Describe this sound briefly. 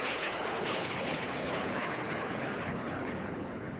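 BAE Hawk jet trainers flying low past with a loud jet roar.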